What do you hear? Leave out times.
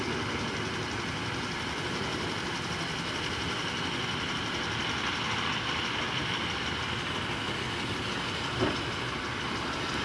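Automatic lawn sprinklers spraying water over grass and a parked car, a steady hiss.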